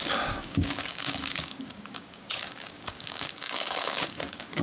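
Foil wrapper of a sealed Pokémon card pack crinkling and tearing in irregular bursts as it is opened by hand, with a single sharp knock a little under a second in.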